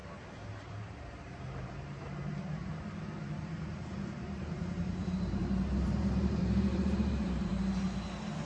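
Street traffic: a motor vehicle's low engine rumble builds, is loudest about five and a half to seven and a half seconds in as it passes close, then eases off.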